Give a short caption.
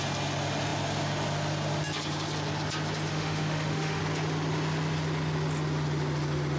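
Giant articulated mini loader's engine running steadily under load while its hydraulic flail mower attachment chops through tall weeds, with a steady hiss over the engine hum.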